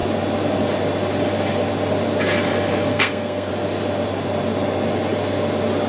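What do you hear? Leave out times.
Fume-extraction fan running steadily, an even whooshing hiss over a constant low hum.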